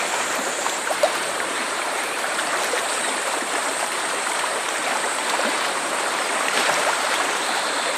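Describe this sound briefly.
Small ocean waves lapping and washing on a shoreline: a steady wash of water with gentle swells in level and small splashes now and then.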